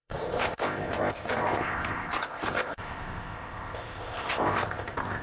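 Skateboard on paving: sharp clacks of the board hitting the ground, several in quick succession after about half a second of silence, then the steady rumble of its wheels rolling, with two more clacks near the end.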